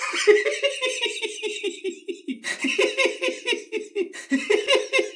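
A person laughing hard and without a break: a quick, even run of short "ha" sounds, about six a second, each dropping slightly in pitch.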